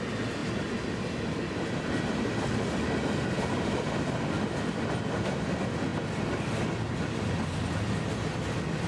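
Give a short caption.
Freight cars of a long CN freight train, centerbeam flatcars and boxcars, rolling past close by.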